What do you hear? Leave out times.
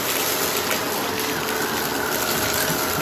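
Vacuum cleaner running with its brushroll on a rug.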